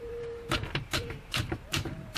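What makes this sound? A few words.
metal tapping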